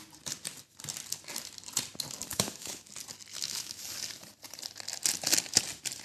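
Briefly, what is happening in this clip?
Plastic courier mailer wrapping crinkling and crackling as it is handled and cut open with scissors.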